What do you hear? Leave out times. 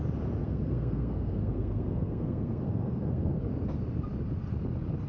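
A vehicle engine idling with a steady low hum.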